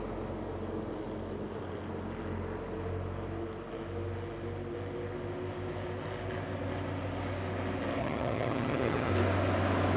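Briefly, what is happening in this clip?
Diesel intercity coach approaching along the motorway and passing close by at speed.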